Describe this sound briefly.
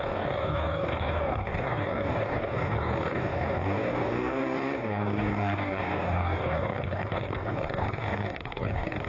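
A Honda CRF450R dirt bike's single-cylinder four-stroke engine runs while riding.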